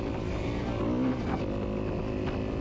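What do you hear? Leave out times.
Dirt bike engine running on a trail, its pitch rising and falling again and again with throttle and gear changes, over a steady low rumble.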